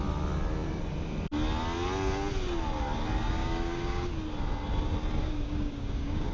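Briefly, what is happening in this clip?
Motorcycle engine heard from the rider's seat.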